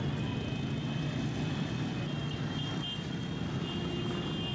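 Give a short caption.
Street traffic: motorcycle and car engines running close by in a steady low drone, with a thin high tone coming and going a few times.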